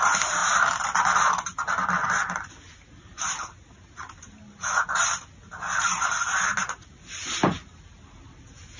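Pen tips writing on sketchbook paper: scratchy strokes in runs of a second or two, with short pauses between letters and one sharper, shorter stroke near the end.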